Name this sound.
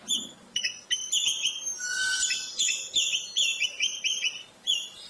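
squirrel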